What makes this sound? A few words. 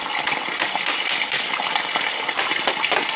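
water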